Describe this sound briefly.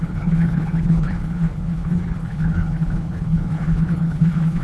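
Off-road 4x4's engine running steadily at low revs with an even low drone as the vehicle creeps along a dirt track.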